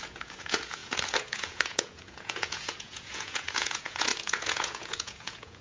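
Small plastic zip-lock bags of diamond painting drills crinkling as they are handled, in irregular crackles that thin out near the end.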